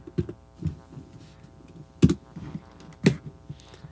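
A few short clicks from a computer keyboard and mouse as a node is added in the software, the two loudest a little past the middle, over a steady hum.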